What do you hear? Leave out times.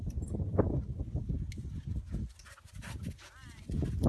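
Irregular, uneven bursts of dog sounds and voices on an outdoor trail, over a low rumble of wind on the microphone.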